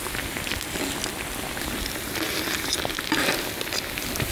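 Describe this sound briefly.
Food sizzling steadily on a grill and in a frying pan over a wood fire, with scattered short clicks of metal tongs and knocks against a wooden board.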